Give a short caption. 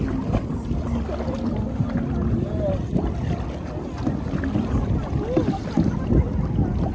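Lake water splashing and sloshing around a kayak and people in the water, over a steady low rumble of wind on the microphone.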